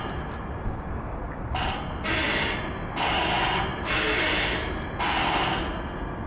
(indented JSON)
{
  "title": "København, Denmark - Pontoon creaking",
  "date": "2019-04-14 18:00:00",
  "description": "Sounds of a pontoon creaking at the mercy of the waves. It's near the most traveled bridge of the city.",
  "latitude": "55.67",
  "longitude": "12.58",
  "timezone": "GMT+1"
}